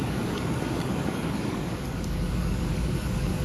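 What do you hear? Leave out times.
Jet airliner cabin noise heard from a passenger seat during the descent.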